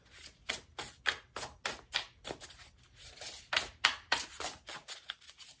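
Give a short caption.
Deck of Sacred Creators Oracle cards being shuffled by hand.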